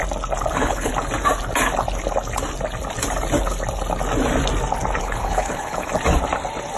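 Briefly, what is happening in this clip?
A meat stew in a stainless steel pot on the stove bubbling at a simmer, with irregular small pops and a few louder ones.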